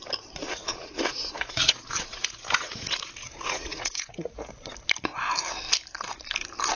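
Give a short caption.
Close-miked eating of chole bhature by hand: biting, chewing and wet mouth sounds, with a dense, irregular run of small crunches and clicks.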